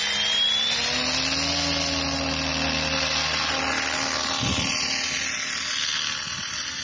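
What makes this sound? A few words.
RC helicopter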